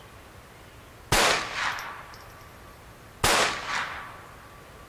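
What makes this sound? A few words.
pistol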